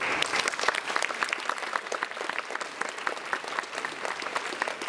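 An audience applauding, breaking out suddenly just after the start, dense at first and thinning toward the end.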